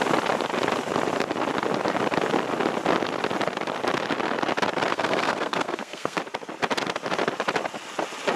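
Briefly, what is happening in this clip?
Rain pattering steadily on a moving car, mixed with tyre and road noise.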